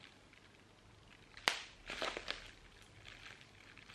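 Bubble wrap popped between the fingers: one sharp pop about one and a half seconds in, then a few softer pops and crackles of the plastic.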